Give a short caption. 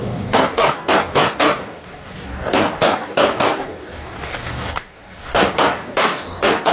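Pistol shots fired in quick strings of two to five with short pauses while the shooter moves through a timed stage.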